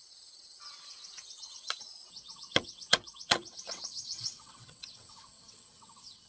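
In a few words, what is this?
wood strikes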